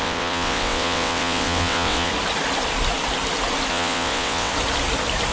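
River water running steadily over shallow riffles, an even rushing with no break.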